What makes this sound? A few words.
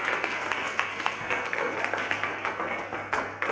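applause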